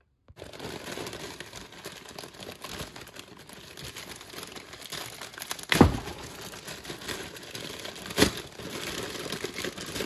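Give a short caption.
A grey plastic poly mailer bag being torn open and crinkled by hand, a steady crinkling with a few sharper snaps. Later a clear plastic bag is handled in short crinkling bursts with pauses between.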